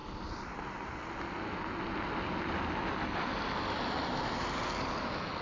Sound effects > Vehicles
tampere car11
automobile, car, vehicle